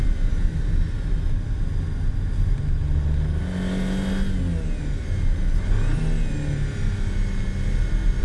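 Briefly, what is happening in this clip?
2018 Audi RS4 Avant's 2.9-litre twin-turbo V6 exhaust under hard acceleration, its pitch rising and dropping several times.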